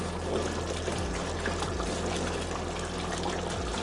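Sauce boiling in a wok, a steady bubbling hiss, as it is stirred and thickened with cornstarch slurry.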